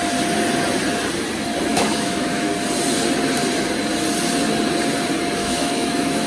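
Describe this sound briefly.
Canister vacuum cleaner running.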